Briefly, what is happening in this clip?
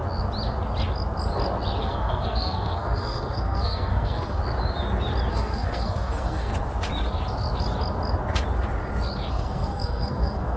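Insects chirping.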